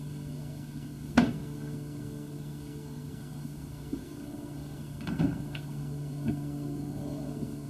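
Hollow knocks of a Great Dane puppy bumping against a plastic doghouse as it climbs out: one sharp knock about one and a half seconds in, a quick cluster around five seconds and a lighter one soon after. A steady low hum runs underneath.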